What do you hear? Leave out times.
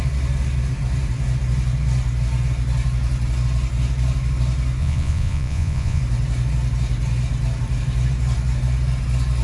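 1970 Ford Mustang Boss 302's 302-cubic-inch V8 idling steadily, heard from inside the cabin.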